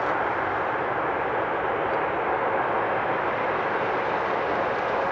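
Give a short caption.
Two Rolls-Royce Trent XWB turbofans of an Airbus A350-900 at takeoff thrust as the airliner rolls away down the runway: a steady rushing jet noise with faint whining tones.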